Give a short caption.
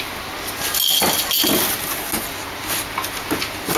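Dogs barking during play.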